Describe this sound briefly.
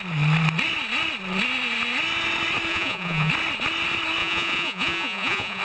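HPI Savage X 4.6 nitro RC monster truck's two-stroke glow engine, heard close up from on board, buzzing and revving up and down over and over as the throttle is worked, with a few longer stretches held at steady high revs.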